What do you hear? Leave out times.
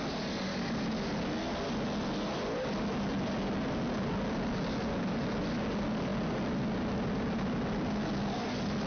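A pack of NASCAR stock cars with V8 engines racing past at speed: many engines run at once, loud and unbroken, their pitches overlapping and sliding up and down as the cars go by.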